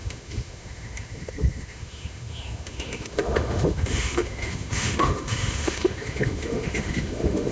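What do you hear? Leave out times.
Bicycle being ridden along a paved path: tyre rumble with clicking and rattling from the bike, the clicks like a freewheel ratchet.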